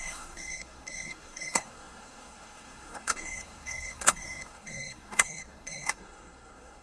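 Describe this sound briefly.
Suzuki Swift engine idling.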